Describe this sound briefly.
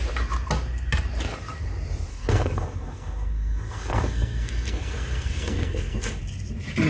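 A television power supply circuit board being handled and turned over on a workbench: scattered clicks and knocks.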